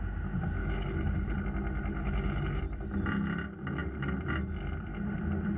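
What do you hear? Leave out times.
Fishing boat's engine running with a steady drone.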